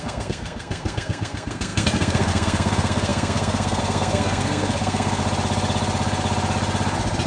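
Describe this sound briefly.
Small engine of a pier-lifting jack machine running.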